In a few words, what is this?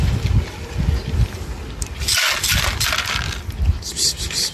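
cat kibble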